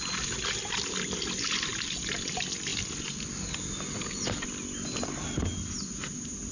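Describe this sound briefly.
Water trickling from a small garden hose into plastic poultry waterer jars as they are filled, with a few sharp knocks of the plastic waterer parts being handled.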